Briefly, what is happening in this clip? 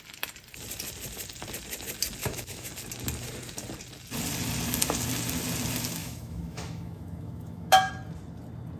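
Beaten eggs sizzling and crackling in a nonstick frying pan, in several stretches broken by short gaps.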